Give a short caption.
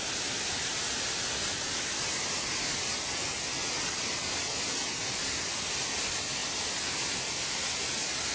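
Waterfall in flood after a typhoon's heavy rain: a steady rush of water pouring over the falls and churning in the pool below.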